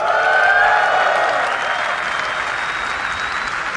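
Large audience clapping and cheering in response to an announcement. It rises to its loudest about a second in, then holds steady.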